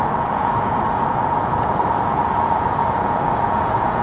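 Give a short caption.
Steady road and wind noise inside a moving car's cabin: an even hiss and rumble with a thin, steady high tone over it.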